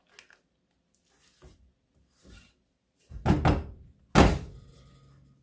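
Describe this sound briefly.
Soft clicks and scrapes of utensils at the cooking pot.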